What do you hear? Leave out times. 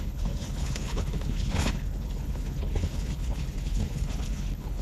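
A plastic bag crinkling and rustling in bursts as water bottles and food are packed into it by hand, with a couple of sharp clicks, over the steady low rumble of an idling vehicle engine.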